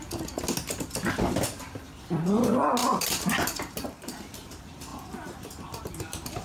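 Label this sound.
dog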